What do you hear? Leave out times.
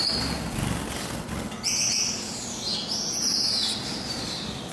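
Caged Gouldian finches calling.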